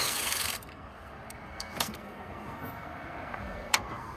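A cordless ratchet runs briefly with a whine, spinning out an oil filter housing bolt. Then there are two sharp metallic clinks, about 2 seconds and 4 seconds in, as tools or the bolt are handled.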